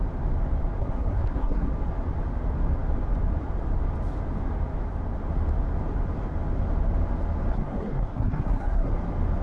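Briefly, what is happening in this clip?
Steady low road and tyre noise inside the cab of a 2022 Nissan Frontier Pro-4X cruising at highway speed on all-terrain tyres.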